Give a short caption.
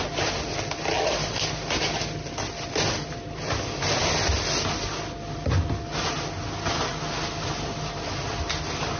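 Thin plastic produce bags rustling and crinkling in irregular bursts as lettuce leaves are pulled out by hand and dropped into a plastic bowl.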